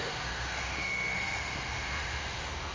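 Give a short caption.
Radio-controlled model airplane's engine running with a high whine that wavers and swells as it passes over, above a low steady rumble.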